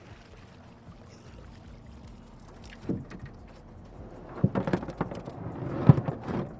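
Cast net being hauled back up over the side of a small boat: a single knock about three seconds in, then a run of knocks and rattling as the weighted net comes aboard against the hull, loudest near the end.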